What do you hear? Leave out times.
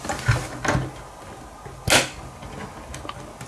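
K'nex plastic rods and connectors clicking as they are pressed together.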